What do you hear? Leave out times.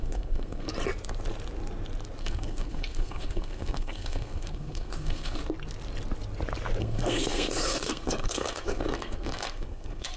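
A person chewing seafood close to the microphone: wet chewing with repeated crunches and sharp crackles.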